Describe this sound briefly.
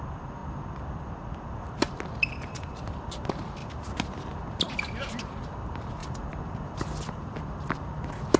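Tennis balls struck by rackets and bouncing on a hard court during doubles rallies: a series of sharp pops in several bursts.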